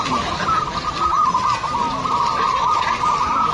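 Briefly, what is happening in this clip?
Many caged zebra doves (perkutut) cooing at once, their calls overlapping into a continuous, warbling chorus around one pitch.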